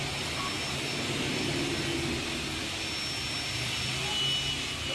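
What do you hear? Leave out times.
A steady hiss, with faint voices in the background.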